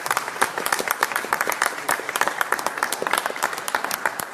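A group applauding, with one pair of hands clapping close to the microphone, louder than the rest.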